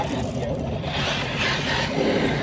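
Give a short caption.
Electric motor and gearbox of an RC scale rock crawler whining under throttle as it climbs rock.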